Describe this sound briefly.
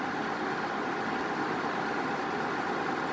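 Heavy rescue truck's engine running steadily.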